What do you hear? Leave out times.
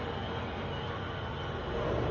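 Cessna 152's four-cylinder engine idling during the landing rollout, a steady drone heard from inside the cabin.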